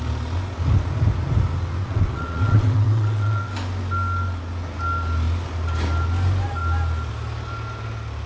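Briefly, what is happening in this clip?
Case 570T backhoe loader's diesel engine running loud and changing speed as it works.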